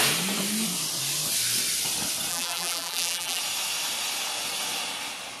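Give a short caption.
Jumbo ground bloom flower firework spinning on the ground and spewing sparks.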